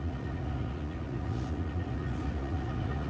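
Fishing boat's engine running with a steady low drone.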